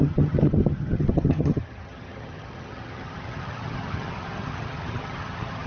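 Galaxy oscillating table fan running: its airflow blows straight onto the microphone as loud, gusty wind rumble, which stops abruptly just under two seconds in as the head swings away. What remains is the fan's steady low hum and a soft rush of air.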